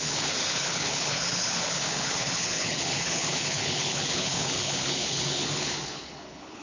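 A loud, steady rushing hiss with a low hum under it, from a machine in the workshop. It switches on suddenly and cuts off about six seconds later.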